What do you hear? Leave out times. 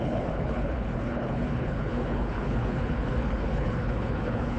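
C951 metro train heard from inside the carriage while running: a steady rumble with motor whine tones.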